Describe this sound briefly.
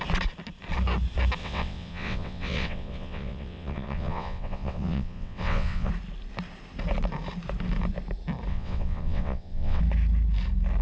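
Sea-Doo personal watercraft running at speed over choppy water: a steady engine and jet-pump drone under repeated sharp slaps and splashes as the hull hits the waves.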